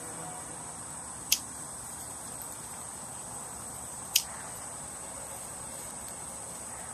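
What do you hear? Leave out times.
Hand pruners snipping through zinnia stems.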